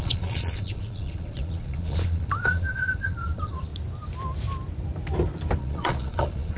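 A person whistling a few notes for about two seconds, starting about two and a half seconds in with a quick rise, then wavering downward. Around it come light clicks and knocks of a plastic deer feeder being handled against its tree mount, with one sharp knock near the end the loudest sound, over a steady low rumble.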